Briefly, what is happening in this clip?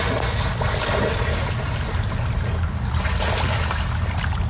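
Small waves lapping and trickling gently, over a low steady rumble.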